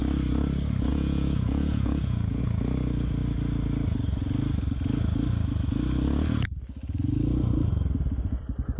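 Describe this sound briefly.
Honda CRF dirt bike's single-cylinder engine running.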